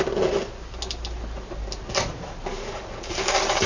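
Hands rummaging in a cardboard model-kit box, small parts and packing rustling and clicking against the cardboard. One sharp click about two seconds in, then a longer scratchy rustle near the end.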